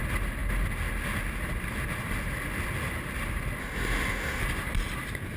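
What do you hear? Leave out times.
Strong wind buffeting the microphone of an action camera, a steady rushing rumble.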